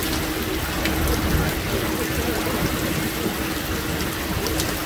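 Heavy rain pouring onto wet tarmac, a steady hiss, with wind rumbling on the microphone.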